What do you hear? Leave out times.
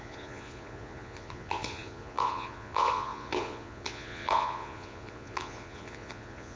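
An eating utensil clicking and scraping against a microwavable mac and cheese cup.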